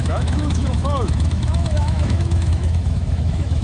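Steady, loud low rumble of a motorcycle ride picked up on a phone microphone, with indistinct voices over it in the first couple of seconds.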